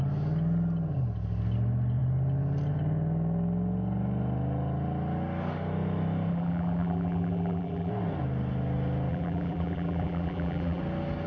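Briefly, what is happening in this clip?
A 2015 GMC Sierra's exhaust, heard from inside the cab with the windows down. It is a 3-inch catback with a straight-through muffler, and the resonator and third catalytic converter are deleted.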